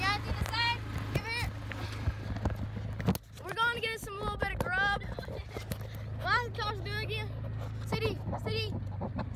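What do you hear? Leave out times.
Indistinct voices talking over a steady low hum, with scattered knocks and taps.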